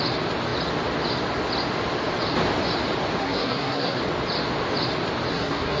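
Outdoor ambience: a steady background hiss with faint, high insect chirps repeating about twice a second.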